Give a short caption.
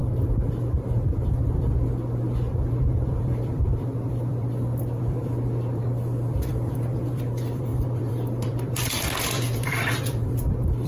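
A steady low hum.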